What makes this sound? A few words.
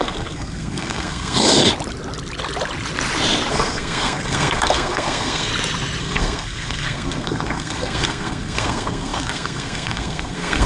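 wind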